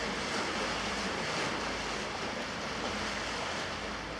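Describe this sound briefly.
Rushing water from a passing tanker barge's hull wash, with wind buffeting the microphone over a steady low engine rumble.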